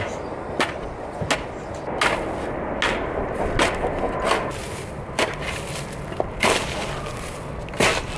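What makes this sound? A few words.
shovel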